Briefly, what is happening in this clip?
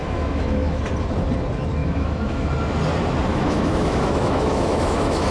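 Zamperla Air Force 5 suspended coaster train running along its overhead steel track: a steady loud rumble of wheels on rail.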